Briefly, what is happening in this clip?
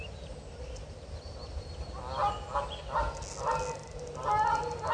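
Geese honking.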